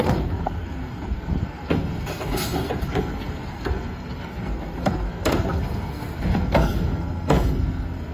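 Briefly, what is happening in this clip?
Garbage truck with a Curotto-Can automated cart arm working a curbside pickup: the diesel engine runs throughout while carts and the arm knock and clank.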